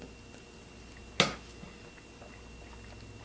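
A person quietly chewing a mouthful of soft cooked pasta shells in cheese sauce, with one sharp click a little under one and a half seconds in.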